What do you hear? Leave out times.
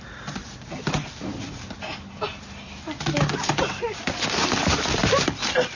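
Boxing gloves landing punches in irregular, scattered hits.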